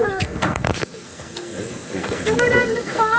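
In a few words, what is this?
grill tongs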